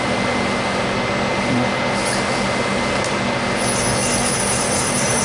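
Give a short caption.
Steady electrical hum of a CNC milling machine standing powered up.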